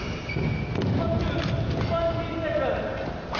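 Badminton players moving between rallies: short shoe squeaks on the court mat, two sharp thuds, and voices.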